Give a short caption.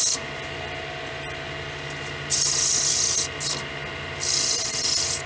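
Sandpaper held against the mouth of a willow vase spinning on a wood lathe.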